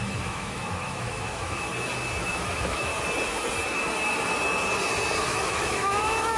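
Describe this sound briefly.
Hair dryer running with a steady whir and a thin high whine, growing gradually louder.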